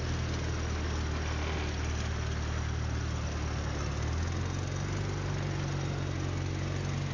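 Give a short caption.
Suzuki Samurai 4x4 engine running as it drives through snow.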